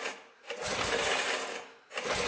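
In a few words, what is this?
small engine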